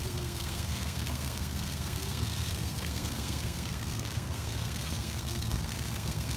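Jets of a small ground-level dancing fountain spraying up from floor nozzles and splashing onto wet paving: a steady hiss of falling water over a low rumble.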